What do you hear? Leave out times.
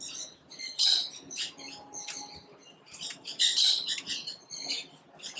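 Small birds chirping in an aviary: many short, high calls in quick succession.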